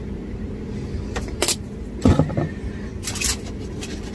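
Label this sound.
paintbrush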